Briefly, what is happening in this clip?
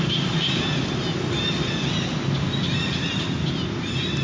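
Birds chirping in short, repeated arched calls over a steady low hum.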